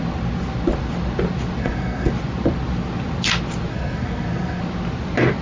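Handling of paper collage pieces and a glue stick on a cutting mat: a few small soft taps, a brief paper rustle about halfway through, and a sharp knock near the end, the loudest sound, over a steady low room hum.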